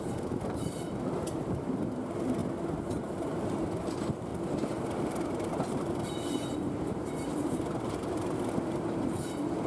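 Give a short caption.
Class 37 diesel locomotive 37263 running as it hauls the train at low speed, heard from an open window just behind it.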